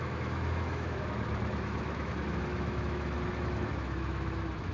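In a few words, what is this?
crane engine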